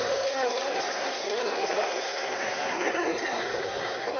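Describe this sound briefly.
Small electric motors of a garden-scale model rotary snowplough train whining as the plough cuts through snow.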